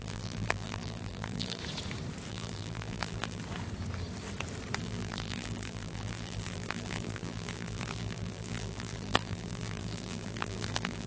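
Light footsteps and rustling on grass, a scattered run of soft clicks, over a steady low rumble of wind on the microphone, with one sharper click about nine seconds in.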